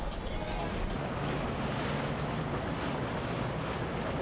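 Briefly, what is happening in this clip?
Boat engines running, mixed with water noise and faint voices.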